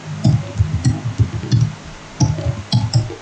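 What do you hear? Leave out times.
Typing on a computer keyboard: a run of faint, uneven key clicks.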